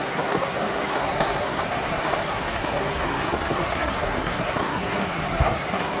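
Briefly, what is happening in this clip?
Shallow rocky stream flowing steadily, water running down between boulders.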